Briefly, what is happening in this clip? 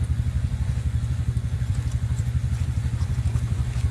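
A small engine running steadily, a low throb with a fast, even pulse.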